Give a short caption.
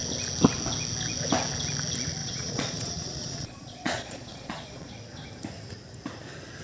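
Small DC submersible water pump running with a steady low hum and a faint high whine.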